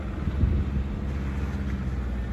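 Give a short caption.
Four-wheel-drive engine running at low revs.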